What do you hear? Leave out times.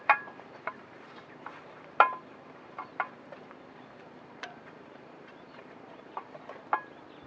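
Metal S-hooks and hanging camp cookware clinking against a black metal hanging rack as gear is hung up: a string of sharp, ringing clinks at irregular intervals, several in quick pairs.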